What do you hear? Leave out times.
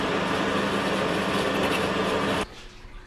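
Turret milling machine running.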